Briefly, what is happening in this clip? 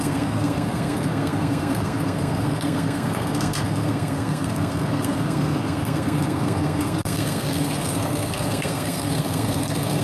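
Pieces of hairtail fish frying in a pan of hot oil: a steady sizzle with occasional sharp pops from the oil, over a low steady hum.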